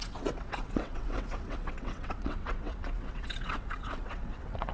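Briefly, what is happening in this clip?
Close-miked eating of a large steamed bun (baozi): biting and chewing, with many short irregular mouth clicks and smacks.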